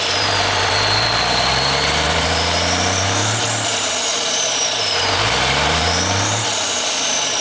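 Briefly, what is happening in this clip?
Volvo FH12's 12-litre inline-six turbodiesel running on a test stand and being revved repeatedly.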